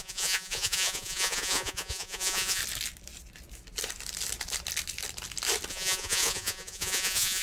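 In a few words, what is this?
card pack wrapper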